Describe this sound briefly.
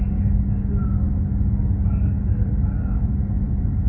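Container ship under way: a steady low rumble from the ship's engine and machinery, with a constant hum running through it.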